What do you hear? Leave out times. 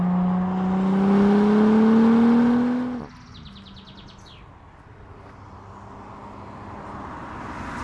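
Audi SQ5's V6 engine accelerating.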